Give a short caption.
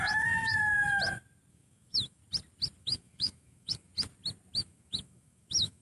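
Birds calling.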